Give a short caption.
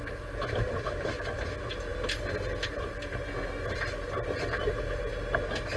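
Deutz-Fahr 5100G tractor's diesel engine running steadily, heard from inside the cab, with scattered small clicks and rattles.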